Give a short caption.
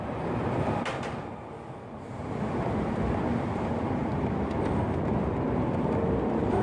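Hong Kong double-decker tram running along street track: a steady rumble of steel wheels on the rails with a few sharp clacks.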